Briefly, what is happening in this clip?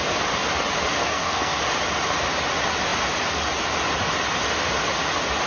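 Waterfall pouring into a plunge pool: a steady rush of falling water.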